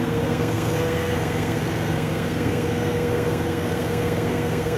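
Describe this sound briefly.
Wet-and-dry vacuum cleaner running steadily, with a constant tone over the motor noise for most of the time.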